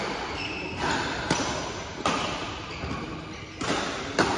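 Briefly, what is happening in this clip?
Badminton rally.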